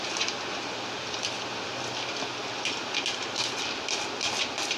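Soaked moong dal being scraped by hand out of a plastic bowl into a steel mixer-grinder jar: scattered light clicks and taps as the wet lentils and fingers hit the bowl and jar, more of them in the second half, over a steady low hiss.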